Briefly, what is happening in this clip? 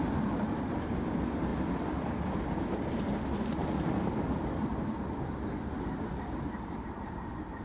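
Irish Rail 8100-class DART electric train running past and fading into the distance.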